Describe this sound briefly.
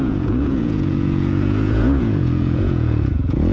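KTM motocross bike's engine, heard close up from the bike, revving up and backing off over and over as it is ridden around a dirt track. Its pitch climbs and falls repeatedly with the gear changes and throttle.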